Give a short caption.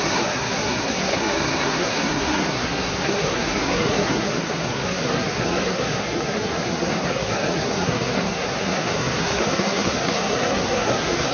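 Ocean surf washing onto the beach: a steady, continuous rush of breaking waves.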